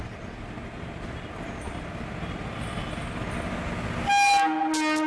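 Indian Railways WAG-5A electric locomotives hauling a freight train, a steady rumble on the track that grows slowly louder as they approach. About four seconds in, a locomotive air horn sounds a loud blast, first on a higher pitch and then a lower one.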